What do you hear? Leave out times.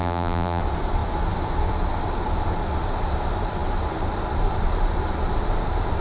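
Steady cockpit noise of a Boeing 777-200 under tow, with a low rumble beneath a constant high hiss. The aircraft is rolling behind a tug with the APU running and supplying power.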